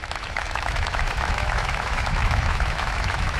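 A large crowd applauding: a dense, steady patter of many hands clapping.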